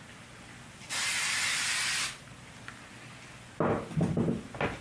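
Aerosol spray adhesive sprayed in one steady hiss lasting about a second, tacking the layup cloth to the mold. A few sharp knocks and rustles follow near the end.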